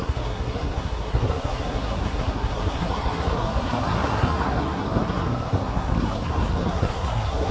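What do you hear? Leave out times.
Motorcycle riding along the road: a steady engine hum under low road and wind rumble, with a few short knocks.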